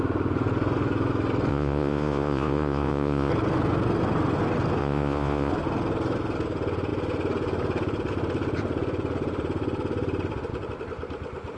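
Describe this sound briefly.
Motorcycle engine running steadily while riding through town streets, heard from the bike itself.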